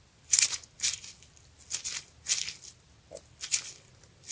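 Needle-nose pliers pinching and squeezing a plastic pen-ink tube, giving about half a dozen faint, short crinkling scrapes with pauses between.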